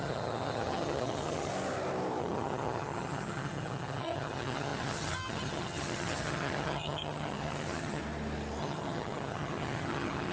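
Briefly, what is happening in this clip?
Road traffic from a convoy of off-road SUVs driving past on a paved road: engines and tyres, with car horns tooting.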